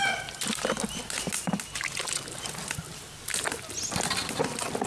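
Chunks of raw meat dropped by hand into a pot of water, giving a run of short, uneven splashes and plops. The tail of a rooster's crow fades out in the first half second.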